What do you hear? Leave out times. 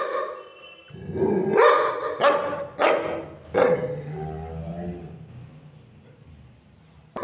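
A large Labrador-type dog barking over and over.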